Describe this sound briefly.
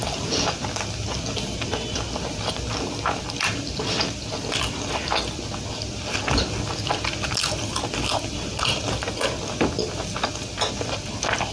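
Close-miked eating sounds from someone eating roti and chicken curry by hand: chewing and wet mouth smacks with frequent sharp, irregular clicks.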